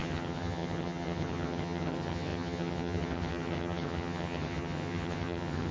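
Steady, even rush of a fast river running over rapids.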